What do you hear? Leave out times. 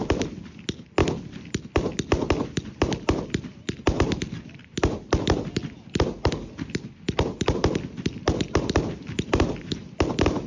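260-shot 'The Admiral' consumer firework cake firing.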